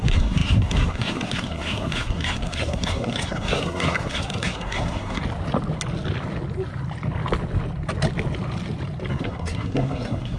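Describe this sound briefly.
Steady low noise out on a small boat on open water.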